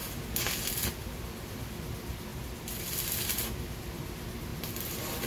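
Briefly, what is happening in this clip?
Stick arc welding a steel patch over a rust hole in a car's exhaust pipe.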